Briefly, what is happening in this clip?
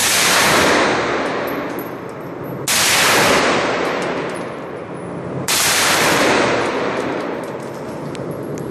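MP5 submachine gun fired in single shots at an indoor range.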